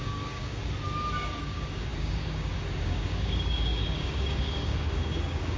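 A few faint, thin whistled chirps from pet budgerigars over a steady low rumble that grows louder about two seconds in.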